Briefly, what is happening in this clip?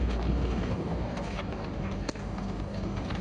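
Engine of an open-topped off-road vehicle running while it drives over a bumpy dirt track.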